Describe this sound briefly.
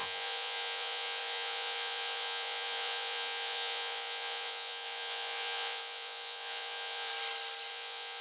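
A bandsaw runs with a steady whine while its blade cuts a piece of oak, the cutting hiss swelling and easing as the wood is fed through.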